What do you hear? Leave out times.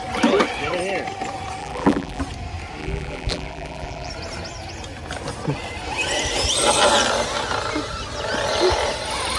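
Radio-controlled rock crawler's small electric motor whining as it climbs, with indistinct voices in the background.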